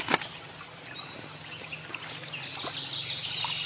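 Shallow creek water trickling over stones, a steady watery hiss. A few sharp clicks at the very start, as a plastic action figure knocks into a plastic basket.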